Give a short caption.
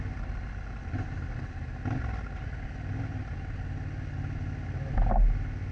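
Adventure motorcycle's engine running at low, steady speed along a rough gravel track, with tyre and wind noise; the engine note eases and picks up a few times.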